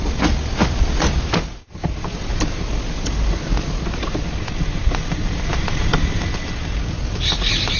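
Small sharp clicks and ticks of a car door lock pin being twisted and handled on its threaded lock rod. Four louder clicks come in quick succession about half a second in, then fainter scattered ticks.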